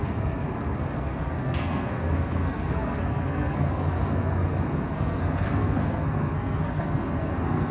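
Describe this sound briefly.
Light-rail train approaching slowly on street-running track: a steady low rumble and hum from its motors and wheels, growing gradually louder as it nears.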